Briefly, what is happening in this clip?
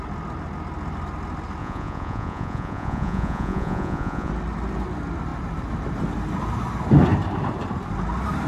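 Caterpillar 950F wheel loader's six-cylinder diesel engine running and revving up and down under load as it lifts and dumps a bucket of soil into a dump truck.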